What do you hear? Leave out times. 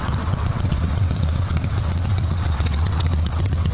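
Harley-Davidson Breakout CVO's V-twin engine idling steadily through a Jekill & Hyde aftermarket exhaust, a loud, even, low-pitched engine note.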